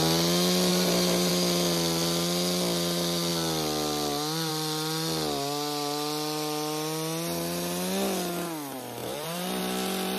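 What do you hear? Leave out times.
Small gas two-stroke chainsaw running at high revs, cutting into a wood log. The revs drop and climb back several times as the throttle eases and the bar bites again.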